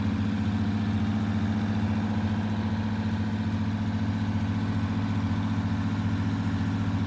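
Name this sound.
bus engine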